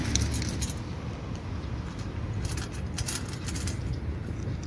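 A cat crunching dry kibble from a stainless steel tray: quick, irregular clicks and crunches, with pieces of kibble clinking against the metal, over a steady low rumble.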